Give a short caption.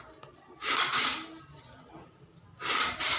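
Kitchen knife slicing an onion into thin strips on a stainless-steel plate.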